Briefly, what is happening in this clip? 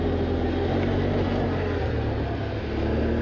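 Can-Am ATV engine running under way on a dirt trail, its pitch shifting up and down with the throttle.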